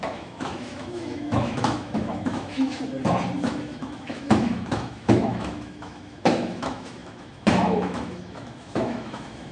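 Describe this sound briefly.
Taekwondo kicks striking a kick shield and target paddle.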